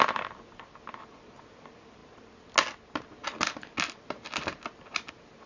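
Small metal jewelry findings, a jump ring and a toggle clasp bar, clicking against each other and against the bracelet's beads as fingers handle them. A brief handling noise comes at the start, then about a dozen light, quick clicks from about three seconds in.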